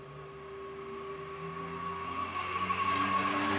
Rue Roger Lejeune, Tournai, Belgium - Gare de Froyennes
Froyennes train station, train departure during summer, almost no people. Recorded with a Zoom H5 and the XY-H5 microphone
Wallonie, België / Belgique / Belgien, 7 August 2020